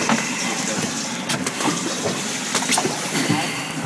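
Steady wash of water and wind around a small boat at sea, with scattered light knocks and clicks.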